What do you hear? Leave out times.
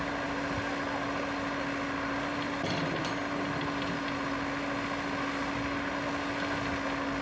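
JCB 3DX backhoe loader's diesel engine running steadily with a constant drone as the backhoe digs and loads earth.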